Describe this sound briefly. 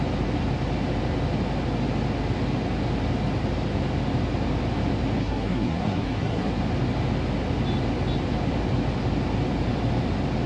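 Steady low rumble of a vehicle idling in stopped traffic, heard from inside the cabin, with street traffic around it.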